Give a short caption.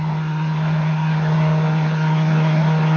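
A large electric ducted fan with a 3D-printed impeller spins up on its test stand toward half throttle.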